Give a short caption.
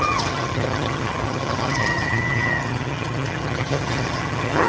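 Gulls calling over steady water noise as they squabble over a salmon.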